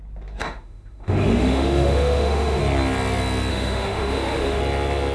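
Goblin upright vacuum cleaner with a click about half a second in, then its motor starting half a second later with a whine that rises quickly to a steady high pitch. It then runs steadily and loudly.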